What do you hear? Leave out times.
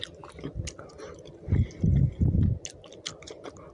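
Close-miked chewing of a handful of rice and fish curry eaten by hand: wet mouth smacks and small clicks throughout.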